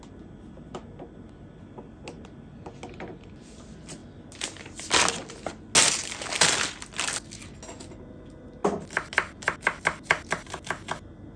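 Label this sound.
knife chopping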